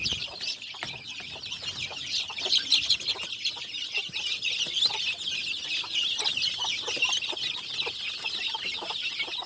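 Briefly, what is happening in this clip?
A flock of young chickens peeping without a break, many short high-pitched calls overlapping into a steady chatter.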